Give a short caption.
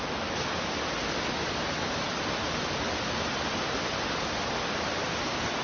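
Large waterfall pouring over a rock ledge: a steady, even rush of falling water, heard from close above the falls.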